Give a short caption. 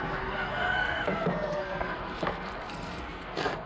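Metal clinks and rattles from a dog-proof raccoon trap and its chain being handled, with a few sharp clicks.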